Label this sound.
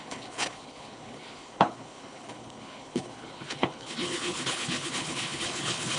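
wasabi grater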